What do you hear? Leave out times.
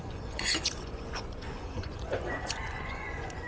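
Spoon and fork clinking and scraping on a ceramic dinner plate during a meal: a handful of short sharp clinks.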